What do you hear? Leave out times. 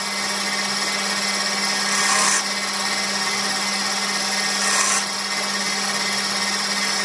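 Metal lathe running steadily with a motor hum while a cutting tool plunges into a spinning aluminium screwdriver handle, cutting grip grooves.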